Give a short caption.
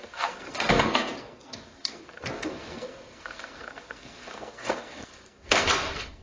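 A string of clicks, knocks and rustles from someone moving about and handling things.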